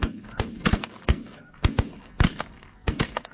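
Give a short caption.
Snow geese calling: a dense, steadily repeating chorus of high honks.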